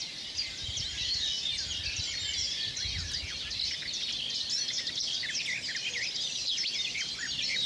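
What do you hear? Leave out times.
Dawn chorus of many woodland birds singing and calling at once, a dense, unbroken mix of chirps and trills.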